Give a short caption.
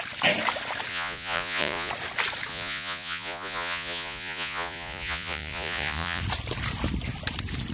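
Bare feet wading and splashing through shallow water among grass, with repeated splashes and sloshing as a catfish is grabbed by hand.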